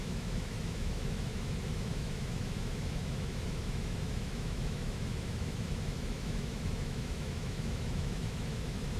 Kiekebuscher Spreewehr, Cottbus - river Spree, weir drone
river Spree, weir noise, deep drone, heard from a distance
(Sony PCM D50, Primo EM172)
Brandenburg, Deutschland